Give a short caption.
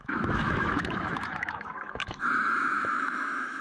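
Scuba diver's regulator underwater.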